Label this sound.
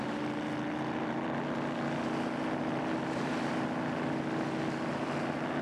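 outboard motor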